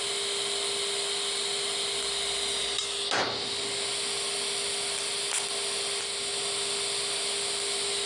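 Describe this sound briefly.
TIG welding setup giving a steady hum with a hiss over it, broken by about four short sharp cracks as the torch strikes brief tack welds on a thin sheet-metal T-joint.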